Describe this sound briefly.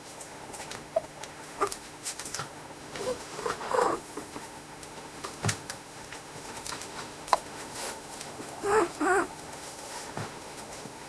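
Nearly three-week-old toy poodle puppies giving short whimpers and grunts now and then.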